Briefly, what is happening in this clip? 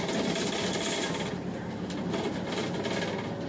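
Volvo B7TL double-decker bus with its 7.3-litre diesel engine running steadily as it drives along, heard inside the upper deck, over a constant hum.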